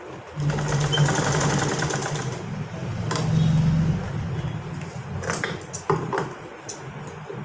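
Sewing machine stitching in two short runs, a fast one of about two seconds and a shorter one about three and a half seconds in, putting several reinforcing stitches over the overlapped ends of an elastic band. A few light clicks follow near the end.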